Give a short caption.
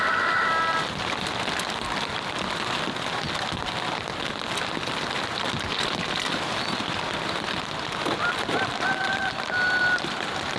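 Steady rain falling on leafy potato plants and bare soil, an even patter of many small drops.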